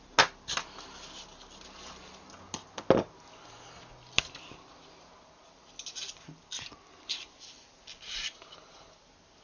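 Hobby knife cutting and scraping moulding flash off the plastic fuselage halves of a 1:72 Spitfire kit on a cutting mat: scattered sharp clicks and short scrapes, with a quick run of scraping strokes about six to eight seconds in.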